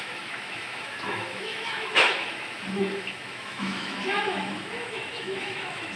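Wire slotted spoon and spatula scraping through fried onions in a nonstick wok, with one sharp metal clink against the pan about two seconds in. The hot oil sizzles faintly underneath. Faint voices are heard in the background.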